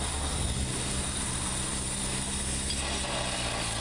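Portable fire pump's engine running steadily at a constant speed, with an even hiss over it.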